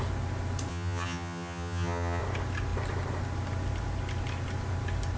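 Computer keyboard keys clicking in irregular taps as code is typed, over a steady low hum.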